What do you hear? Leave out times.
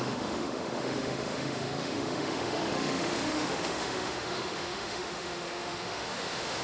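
Road traffic noise: a steady rumble of vehicle engines and tyres.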